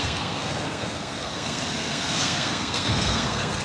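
Ice hockey game ambience in a rink: a steady wash of skate blades scraping and carving the ice, with a sharp click near the end.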